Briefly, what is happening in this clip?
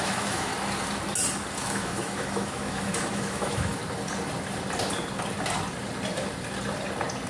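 Potatoes sautéing in hot oil in a pan, a steady sizzle, with clinks and knocks of utensils and dishes now and then.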